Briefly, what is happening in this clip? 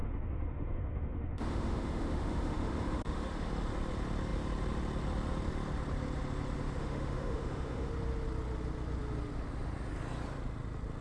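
RPS Hawk-X 250 dual-sport motorcycle on the move, its single-cylinder engine running steadily under road noise.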